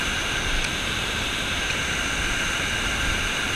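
Steady rush of water pouring over a low concrete dam spillway, with a faint click about half a second in.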